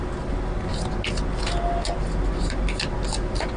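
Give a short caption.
A deck of oracle cards being shuffled by hand.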